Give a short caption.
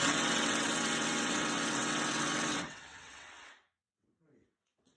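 Cordless rotary hammer drill drilling with a masonry bit through a timber batten into a concrete block wall.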